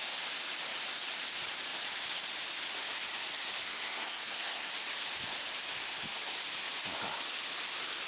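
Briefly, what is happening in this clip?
Tall, narrow waterfall plunging down a rock face: a steady, even rush of falling water.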